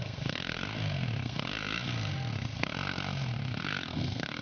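Dirt bike engine revved hard again and again, its pitch rising and falling about once a second, while the rear wheel spins without grip in a rocky stream and churns up spray.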